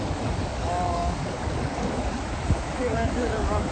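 Whitewater on the Bow River: a steady rush of water pouring over a standing wave in the rapids. Faint voices can be heard about a second in and again near the end.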